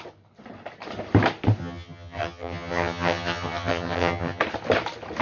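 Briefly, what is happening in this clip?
Objects being handled close by.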